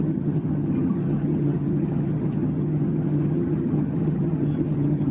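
Jet airliner in cruise heard from inside the passenger cabin: a steady low drone of engines and airflow.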